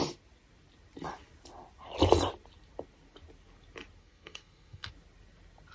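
Close-miked eating sounds of a person taking spoonfuls of thukpa noodle soup: short noisy mouth sounds as she eats from the spoon, the loudest about two seconds in, then chewing with a few small sharp clicks.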